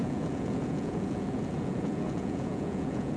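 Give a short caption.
Steady low drone inside a jet airliner's cabin during the climb after takeoff: engine and airflow noise through the fuselage, even throughout.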